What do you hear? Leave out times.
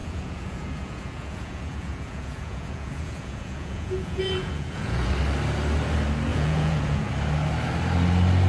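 City street traffic passing.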